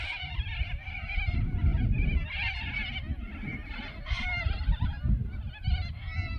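A flock of cockatoos calling over one another, many wavering, overlapping calls, with a low rumble underneath.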